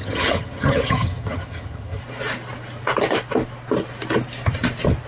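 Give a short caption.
A cat playing on its own with a small toy mouse on a wooden floor and in a cardboard box: scattered bursts of scratching, scraping and light taps from paws, the toy and the cardboard, over a faint steady low hum.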